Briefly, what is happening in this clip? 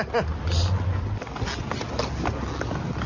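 Skateboard wheels rolling over concrete, a steady low rumble with scattered clicks and knocks from the board.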